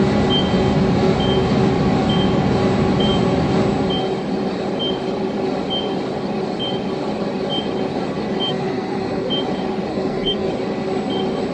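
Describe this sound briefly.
Steady hum of running machinery on a factory floor.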